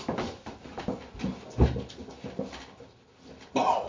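A scuffle as a man is forced into a small wooden room: shuffling and knocks, strained grunts and whimpers, and a heavy thump a little under two seconds in.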